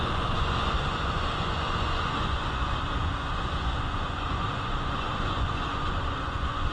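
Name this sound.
motorcycle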